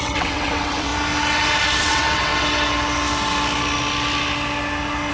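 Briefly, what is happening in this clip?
Radio-controlled Protos Max V2 helicopter, an electric model, flying high overhead: a steady motor whine and rotor hum that swells and fades a little as it moves.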